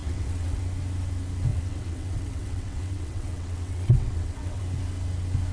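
Steady low electrical hum picked up by the recording microphone, with one sharp click about four seconds in.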